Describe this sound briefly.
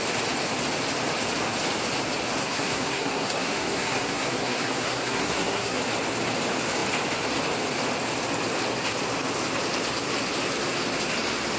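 Steady rain falling, a loud even hiss with no break.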